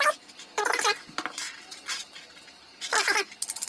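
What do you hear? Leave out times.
Screwdriver turning screws into a turret security camera's housing, heard as short bursts of fast clicking with small knocks of the parts being handled in between.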